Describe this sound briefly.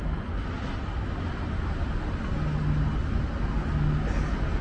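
Road traffic noise: a steady low rumble of cars passing on the road under an overpass.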